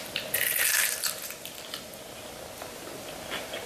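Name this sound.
eating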